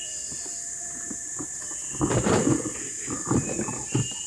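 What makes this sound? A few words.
insects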